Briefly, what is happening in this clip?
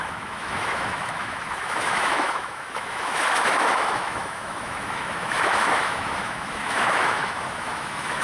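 Small waves gently breaking and lapping on a sandy beach, close to the microphone.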